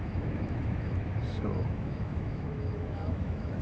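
Outdoor background noise: a steady low rumble with faint, evenly repeating high chirps about three times a second, and faint voices in the distance.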